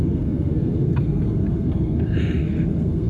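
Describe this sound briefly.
Airliner cabin noise in flight: the steady low rumble of jet engines and rushing air, heard from a window seat.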